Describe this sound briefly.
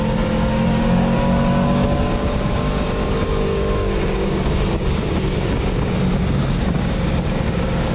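Aprilia Tuono V4 Factory's V4 engine at race pace on track.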